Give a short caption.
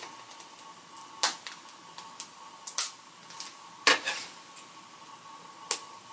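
Plastic shrink-wrap on a squishy toy's container crinkling and scissors snipping as it is cut open: scattered sharp clicks and crackles.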